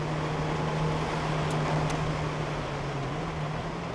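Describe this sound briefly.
Datsun 510's 1.6-litre inline-four engine at racing revs, heard from inside the car.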